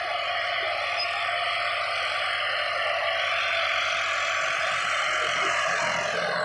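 John Deere 5405 4x4 tractor's diesel engine running steadily under load while pulling a disc harrow through tilled soil, growing slightly louder as it comes closer.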